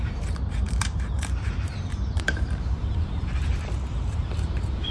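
Steel kitchen scissors snipping the fins and edges off a piece of dried fish: a few faint, sharp clicks, the clearest about a second in and about two and a half seconds in, over a low steady hum.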